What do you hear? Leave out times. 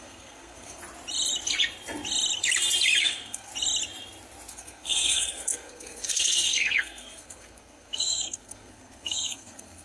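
Budgerigars chirping and chattering in short bursts of high calls, with brief pauses between them.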